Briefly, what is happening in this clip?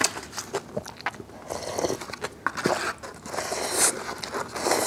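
A person eating close to a lapel microphone. Wet chewing clicks run throughout.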